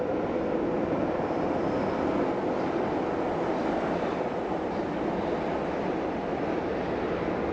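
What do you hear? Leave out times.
Milan Metro trains running through the station.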